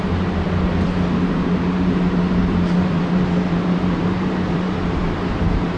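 Steady air-conditioning or ventilation hum with an even hiss and a low constant tone, and one soft thump right at the start.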